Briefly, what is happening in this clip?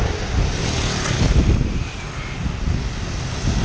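Wind and road rumble from a ride along a road.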